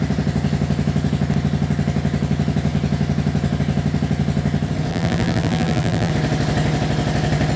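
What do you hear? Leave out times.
Yamaha YZF R125's single-cylinder four-stroke engine idling steadily through a Turbo Kit carbon GP aftermarket exhaust.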